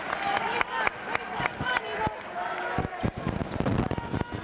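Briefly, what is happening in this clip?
Sounds of a basketball game in a gym: a ball bouncing on the hardwood and sneakers squeaking, with many sharp knocks, over crowd voices and shouting from players and spectators.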